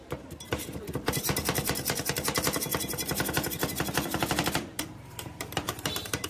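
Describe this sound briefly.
Two metal spatulas chopping crushed Oreo biscuits and ice cream on the steel plate of a rolled-ice-cream stall, the clacks of steel on steel.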